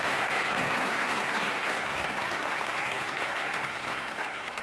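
Audience applause, many hands clapping, gradually dying away.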